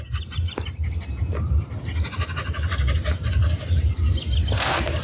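A dog panting as it walks, with small birds chirping in the background and a low rumble of wind on the microphone. There is a brief rush of noise about five seconds in.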